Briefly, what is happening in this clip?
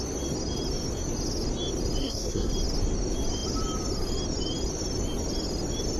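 A steady chorus of insects chirping: several overlapping high-pitched pulsing trills with short chirps repeating at an even pace, over a low background rumble.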